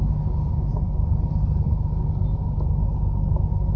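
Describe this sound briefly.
Vehicle in motion.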